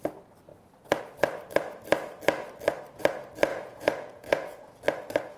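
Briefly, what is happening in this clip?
Kitchen knife slicing a small red onion on a wooden cutting board.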